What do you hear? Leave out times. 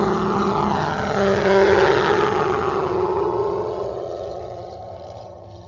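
Light propeller airplane flying past.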